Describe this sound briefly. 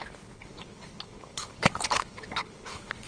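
Shallow water splashing and sloshing in short bursts.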